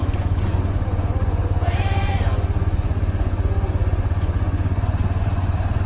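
Small motorcycle engine running steadily at low speed under way, with a rapid even firing pulse. A short high call, like a voice, sounds briefly about two seconds in.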